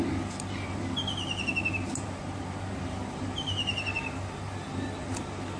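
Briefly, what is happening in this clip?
A bird calling.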